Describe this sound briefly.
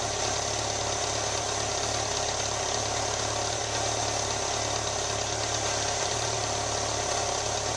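BMW motorcycle engine idling steadily.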